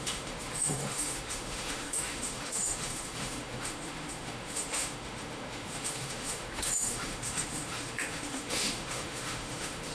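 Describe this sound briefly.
A dog whimpering now and then, over the clicks and scrapes of forks on plates as people eat.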